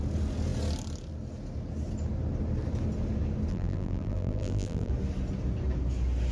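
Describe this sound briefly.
Cab interior of a long-distance coach: the diesel engine runs steadily.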